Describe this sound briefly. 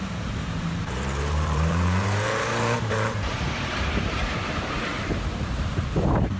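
Off-road 4x4 engines revving hard while driving through water and mud, with spray and splashing.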